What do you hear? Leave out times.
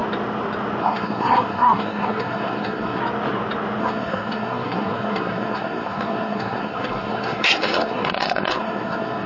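Steady idling hum of a semi truck heard from inside its cab, with a faint, regular ticking throughout.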